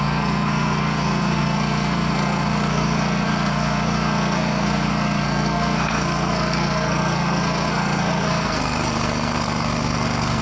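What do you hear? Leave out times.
Walk-behind tracked trencher's engine running steadily while its digging chain cuts through soil.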